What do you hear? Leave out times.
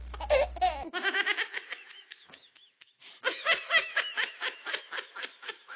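People laughing in quick repeated ha-ha bursts.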